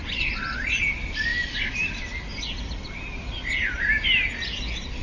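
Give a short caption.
Many small birds chirping and singing at once in a dense, continuous chorus of short, quick, overlapping notes.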